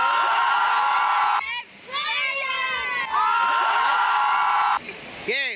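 A group of children shouting and cheering together in two long bursts, each a held shout of a second and a half or so, with other voices calling between them.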